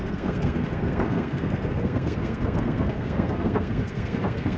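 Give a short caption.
Wind buffeting the microphone over a vehicle's engine, driving on rain-soaked roads.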